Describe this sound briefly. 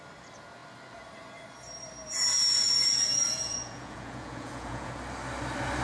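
TransPennine Express Class 185 diesel multiple unit passing at speed: its diesel engine and wheel-on-rail noise swell to a loud peak and fade away.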